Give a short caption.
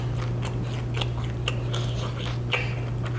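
Close-miked chewing of a mouthful of street taco, with wet mouth clicks and crunches at irregular moments over a steady low hum.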